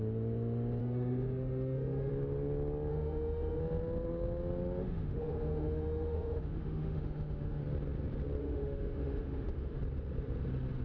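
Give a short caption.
Inline-four litre superbike engine pulling steadily up through the revs, its pitch rising slowly.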